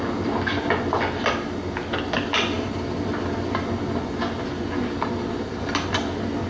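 Scattered light clicks and clinks of small hard objects being handled, irregularly spaced and sharpest about two and a half seconds in and again near six seconds, over a steady background hum.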